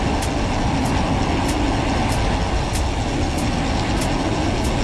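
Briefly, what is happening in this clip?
Steady rush of wind on the microphone and tyre noise from a road bike rolling along a paved trail.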